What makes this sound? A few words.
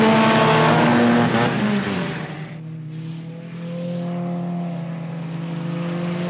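stock car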